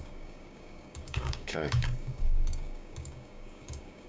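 Scattered computer mouse clicks and keyboard taps on a desk, with a low thump about halfway through and a single spoken "okay".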